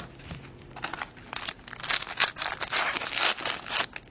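A trading-card pack wrapper crinkling and tearing as a pack is opened by hand, a run of crackles that is busiest in the middle couple of seconds.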